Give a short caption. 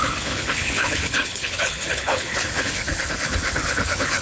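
A dog panting rapidly and steadily.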